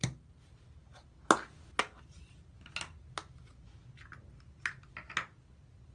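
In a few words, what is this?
plastic container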